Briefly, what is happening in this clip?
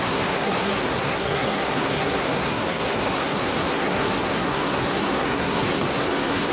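Rushing water of a rocky stream spilling over small cascades between boulders, a steady rush.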